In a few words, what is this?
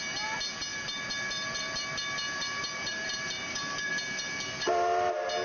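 steam locomotive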